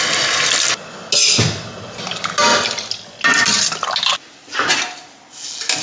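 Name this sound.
pouring water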